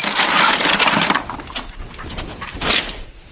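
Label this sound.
rocks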